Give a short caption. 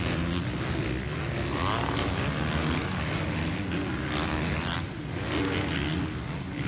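Motocross dirt bikes racing, their engines revving up and easing off again and again as riders accelerate, shift and roll off the throttle.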